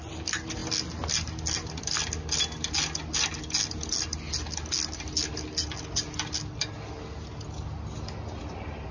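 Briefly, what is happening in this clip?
Metal clicks and clinks of hand tools, bolts and nuts on a sickle bar mower's steel cutter bar as knife sections are swapped, with a socket ratchet clicking.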